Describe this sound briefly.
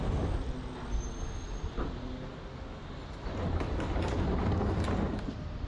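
Heavy truck running close by.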